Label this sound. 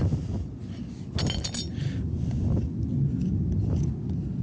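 metal tool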